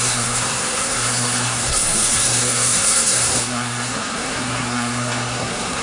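Stove exhaust fan running: a steady, loud rushing noise over a low hum. A brighter hiss swells for a second or two about one and a half seconds in.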